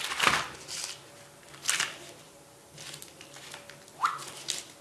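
Small cardboard firecracker boxes being handled and set down on a wooden floor: a few scattered light taps and rustles, with quiet between them.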